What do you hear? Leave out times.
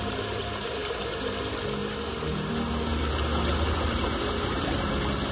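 Shallow woodland stream running over a stony, leaf-strewn bed, a steady rushing and rippling of water, with low held tones beneath it.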